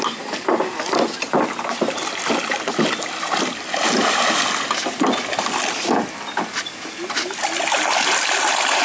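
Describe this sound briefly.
A large hooked fish thrashing at the water's surface beside a wooden dock.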